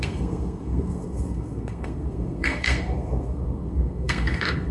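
Hard plastic toy pieces clicking and tapping as a toy eggplant is handled and set down on a plastic toy plate: a click at the start, two louder clicks about halfway through, and a few more near the end, over a low steady hum.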